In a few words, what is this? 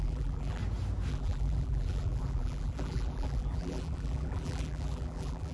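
broom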